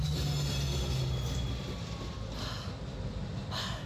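GP38 diesel locomotive moving along the track: a low rumble that fades steadily, with a faint high wheel squeal over the first second or so.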